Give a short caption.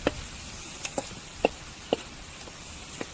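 Chopped calf heart and peppers sizzling steadily in a wide black wok over a wood fire.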